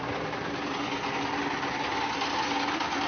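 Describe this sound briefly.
Engine of thermoplastic road-marking equipment running steadily at constant speed, a continuous hum with a faint whine above it.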